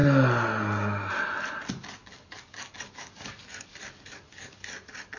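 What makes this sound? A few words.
cotton swab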